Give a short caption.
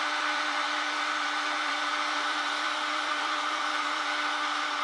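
Electric heat gun switched on.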